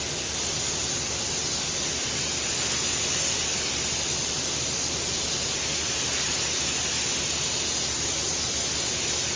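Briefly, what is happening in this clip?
Air-fed gravity-cup paint spray gun hissing steadily as it sprays black base coat onto a masked bumper.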